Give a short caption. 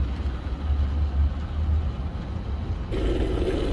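16mm-scale model tractor locomotive running along a 32mm-gauge garden railway, a steady low mechanical hum.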